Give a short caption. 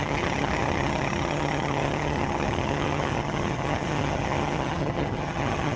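Racing kart engine running hard at race speed, picked up close by an onboard camera together with wind rush.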